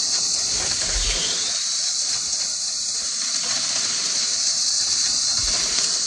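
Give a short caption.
Chopped onions and mushrooms sizzling gently in a frying pan on a gas hob, a steady hiss, with a light tap or two of a wooden spatula stirring them.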